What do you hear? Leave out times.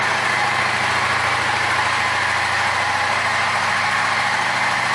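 2004 Yamaha V Star 650 Classic's air-cooled V-twin starting with a loud burst.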